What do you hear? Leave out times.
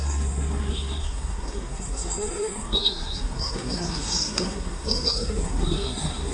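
Garden songbirds chirping and singing in many short, scattered calls, over a steady low rumble.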